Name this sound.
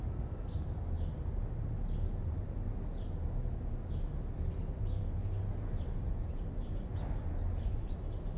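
birds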